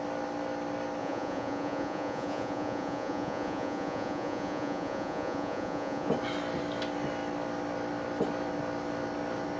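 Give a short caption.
Steady machine hum with several fixed tones, with a few sharp knocks over it.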